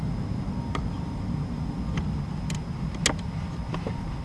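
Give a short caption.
About half a dozen small clicks and ticks from stripped wire and butt connectors being handled, over a steady low rumble.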